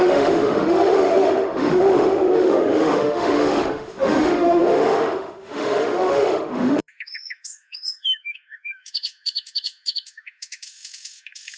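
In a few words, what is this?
birds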